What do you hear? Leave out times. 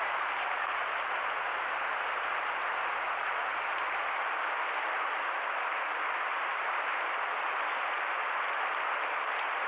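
Steady rush of a shallow, rocky mountain stream flowing over stones.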